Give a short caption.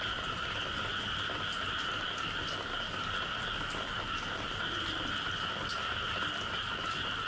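A dense chorus of many frogs calling after rain, a continuous, even din in two pitch bands with no pauses.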